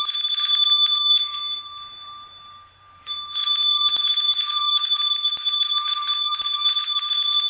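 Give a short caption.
Handbell shaken rapidly and continuously, ringing with a clear high tone.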